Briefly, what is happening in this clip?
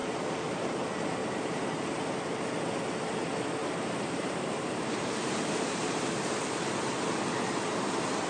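Steady rushing noise of a tour boat under way on a river, wind and water with a faint steady engine hum beneath.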